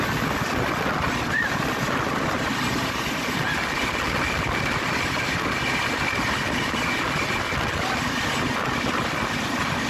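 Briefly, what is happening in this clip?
Running noise of a moving EMU local train heard at its open doorway: a steady roar of steel wheels on rails and rushing wind, with an express train running on the next track close alongside. A faint steady whine sits above the roar throughout.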